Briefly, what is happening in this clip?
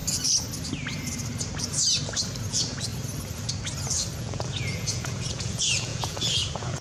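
Baby macaque crying in distress.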